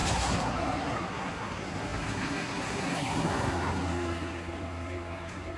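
Road traffic: vehicles passing on the road, with a low engine drone that comes in about halfway through and holds steady.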